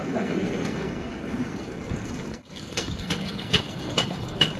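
Indistinct background noise, then after a brief drop-out about halfway, a regular run of sharp metallic taps, a little over two a second, each with a short high ringing note.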